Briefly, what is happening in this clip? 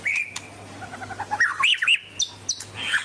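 White-rumped shama (murai batu) singing a long run of loud, varied whistled phrases, one after another with short pauses, the notes sliding up and down in pitch.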